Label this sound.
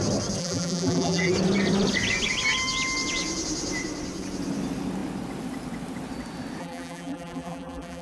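insects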